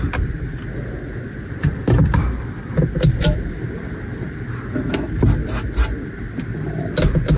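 Sharp plastic clicks and taps as fingers handle the rear-view mirror and press the overhead console buttons of a Geely Xingrui: a handful of clicks, some in quick pairs.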